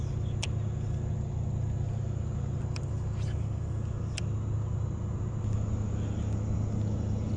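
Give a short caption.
A boat motor hums steadily and low. A few sharp clicks and knocks come from handling the baitcasting rod and reel.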